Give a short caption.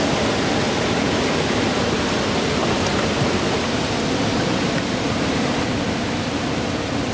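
Hurricane wind and heavy rain: a steady rush of wind-driven rain and gusts through trees that rises and falls a little.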